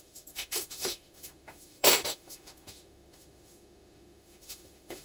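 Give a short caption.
Scattered metallic clanks and clinks of hand tools and loose bolts on the cast housing of a Terex 860 backhoe-loader gearbox as it is unbolted for teardown.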